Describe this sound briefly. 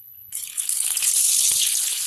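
Two light clicks.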